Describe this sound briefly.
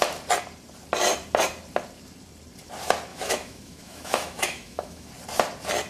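Kitchen knife slicing carrot into half-moon pieces.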